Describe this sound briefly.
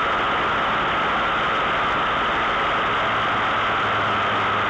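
Steady, heavily overdriven engine and wind noise from a camera riding low on a small moving vehicle, with a constant low hum under a loud hiss.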